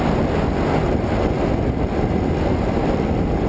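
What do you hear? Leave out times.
Motorcycle cruising at a steady speed. The engine's drone blends into a loud, even rush of wind and road noise on an action camera's microphone.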